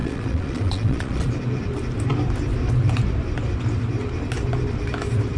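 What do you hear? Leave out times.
White plastic spoon scraping and tapping in a paperboard takeout box as the last noodle bits are picked up, a scatter of small sharp clicks, over a steady low hum.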